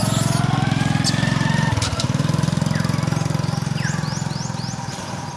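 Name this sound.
engine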